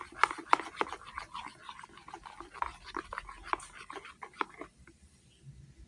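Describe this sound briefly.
Metal spoon stirring thick batter in a plastic bowl.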